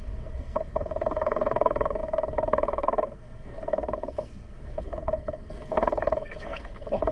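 Loud vibrating buzz on the boat, a steady hum that cuts out about three seconds in and comes back in shorter stretches.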